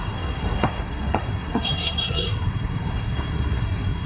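Street market bustle with a steady low rumble and scattered sharp knocks, and a short vehicle horn toot about two seconds in.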